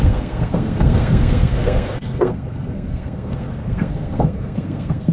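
Motor of an inflatable rescue dinghy running steadily close by, a low rumble, with wind buffeting the microphone.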